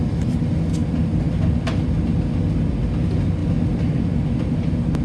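Slowed-down full-auto airsoft gunfire, heard as a loud, continuous low rumble with a few sharp ticks through it.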